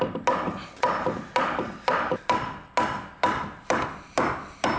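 Hammer blows on a wooden 2x4 block set against the edge of a Warmboard subfloor panel, knocking the panel tight into place: about eleven even strikes, two a second, each ringing briefly.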